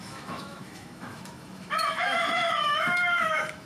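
A rooster crowing once, a single crow of nearly two seconds starting about halfway through.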